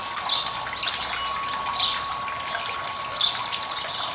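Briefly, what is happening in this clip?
Small tiered garden fountain trickling steadily.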